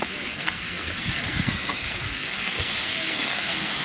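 Black Cat Tropical Thunder ground fountain firework burning, a steady hiss of spraying sparks that builds slightly toward the end.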